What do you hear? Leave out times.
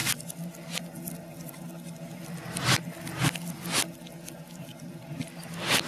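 Wood fire in a fireplace crackling and popping, played in reverse.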